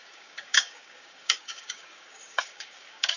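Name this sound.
cookware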